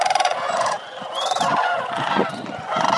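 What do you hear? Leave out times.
A large flock of sandhill cranes calling, many overlapping calls at once.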